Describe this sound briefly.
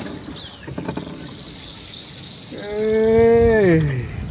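Steady high buzzing of insects.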